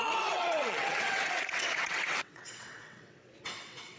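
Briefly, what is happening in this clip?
Table tennis rallies in a reverberant sports hall.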